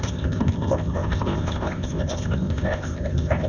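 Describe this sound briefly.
A Cane Corso eating raw meat from a stainless steel bowl: wet chewing, smacking and slurping, with frequent small irregular clicks and crunches as it works through raw chicken backs and liver.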